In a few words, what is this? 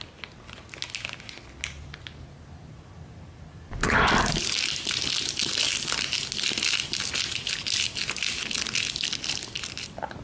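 plastic packet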